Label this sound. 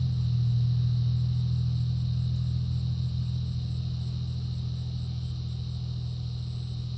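engine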